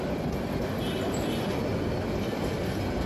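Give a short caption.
Bangladesh Railway's Vawal Express passenger coaches rolling past close by: a steady heavy rumble of wheels on track, with a clickety-clack over the rail joints.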